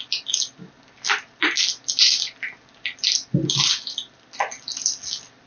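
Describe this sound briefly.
Sticky, wet milk-bread dough being kneaded by hand on a silicone mat.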